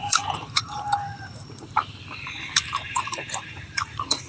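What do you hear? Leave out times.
A person chewing braised pork intestines close to the microphone: moist chewing, smacks and clicks in irregular runs.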